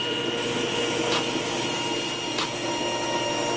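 Table saw motor and blade running steadily at full speed just after start-up, a steady whine with faint ticks about every second and a quarter.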